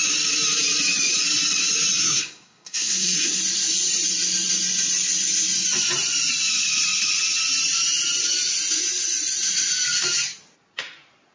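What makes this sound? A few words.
toy motor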